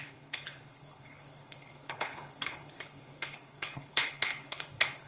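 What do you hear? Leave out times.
A metal spoon clinking and scraping against small glass dishes while grated garlic is scooped into a glass of lemon juice.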